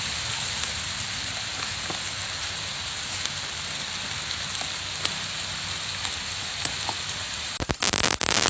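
Steady rain falling on a pond. About seven and a half seconds in, loud, close rustling and knocking break in and go on to the end.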